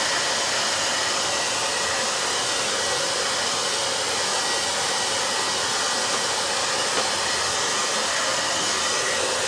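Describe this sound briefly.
Handheld hair dryer running steadily, blowing over wet watercolour paint to dry it.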